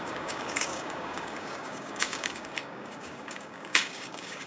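Brown paper parcel being handled and torn open: scattered crackles and short rips of paper and tape, the sharpest about four seconds in, over a steady background hiss.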